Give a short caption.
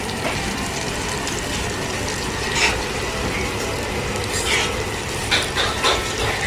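Mapo tofu sizzling steadily in a hot stone pot, with a few light clicks of tableware.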